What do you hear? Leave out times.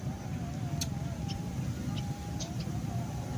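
Outdoor ambience: a steady low rumble.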